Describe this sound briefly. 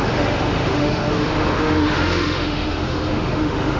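Motorcycle engine running on the move, under a steady rush of wind noise on the microphone, the engine pitch shifting a little as the speed changes.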